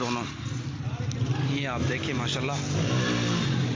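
A man's voice in short, indistinct phrases over a steady low motor-like hum.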